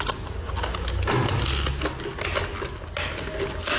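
Irregular light clicks and taps of small plastic parts handled and fitted together, as a worker figure is set into a plastic toy excavator's cabin, with a few sharper clicks near the end.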